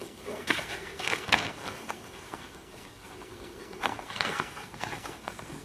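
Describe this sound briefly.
Paper rustling and crinkling as a folded rules leaflet is unfolded and handled, in irregular bursts.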